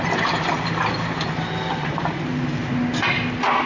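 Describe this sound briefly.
SANY SY225 hydraulic excavator's diesel engine working hard as the loaded bucket swings up over the dump truck, settling to a steadier hum.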